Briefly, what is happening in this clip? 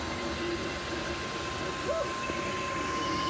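Cetus3D desktop 3D printer running a print: the print-head cooling fan gives a steady hiss, while the stepper motors whine in short tones that keep shifting in pitch as the head moves.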